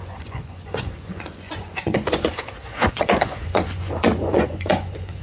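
Irregular clicks and knocks of a phone being handled and bumped against a plastic laundry basket. They are loudest and closest together in the middle.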